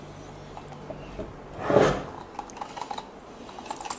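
Plastic gyroball being handled while its rotor is swiped by thumb to spin it up, with a loud rubbing swipe about two seconds in and light plastic clicks after it. A faint high whine of the briefly turning rotor comes near the start and again near the end. The rotor does not catch, so this start attempt fails.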